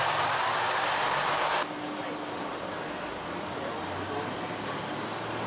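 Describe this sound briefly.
Diesel railcar pulling into the station.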